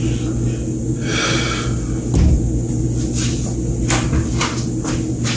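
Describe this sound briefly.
A few knocks and thumps of a person shifting and turning on their feet on a wooden floor.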